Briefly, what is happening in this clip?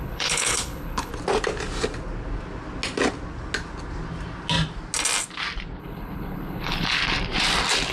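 Scattered light clicks and clinks of measuring spoons, jars and a mixing bowl being handled.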